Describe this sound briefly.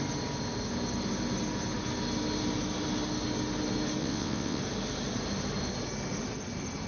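Bell 407 helicopter running on the ground with its rotor turning: steady turbine whine over the engine and rotor noise.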